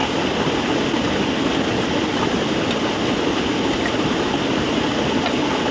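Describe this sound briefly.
Steady rushing noise of running water.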